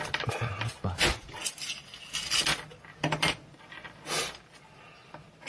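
Irregular clicks and light metallic clinks of a small solenoid valve's parts being handled during disassembly, as the coil assembly is slid off and its metal frame is set down.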